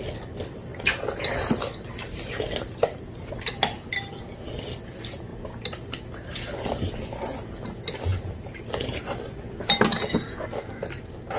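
Metal spoons and a fork clinking and scraping against ceramic bowls and plates while udon is eaten. There are scattered sharp clinks, with a quick flurry about nine and a half seconds in and another near the end.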